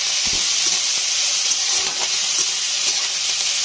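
Crushed garlic, green chillies and ginger sizzling steadily in hot mustard oil in a kadhai, with occasional scrapes of a metal spatula stirring them.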